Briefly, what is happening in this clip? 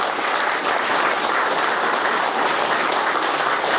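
Audience applauding: steady, dense clapping from a room full of people.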